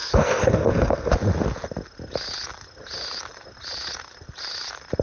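A short flurry of knocks and rustling, then crickets chirping in an even rhythm, a high chirp about every three-quarters of a second.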